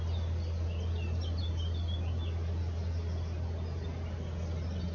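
Small songbirds chirping in quick, short high notes, over a steady low hum.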